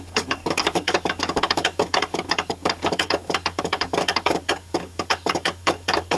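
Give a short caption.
Fingertips tapping and drumming on the plastic casing of a Canon all-in-one printer, in quick irregular runs of taps broken by a couple of short pauses, over a steady low hum.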